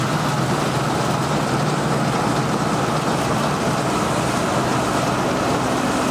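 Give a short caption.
Claas Dominator 85 combine harvester running steadily while harvesting grain.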